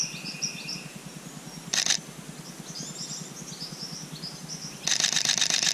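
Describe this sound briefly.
Camera shutter firing.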